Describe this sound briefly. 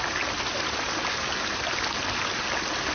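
Hot-spring water pouring in a thin, steady stream from the inlet into an open-air bath.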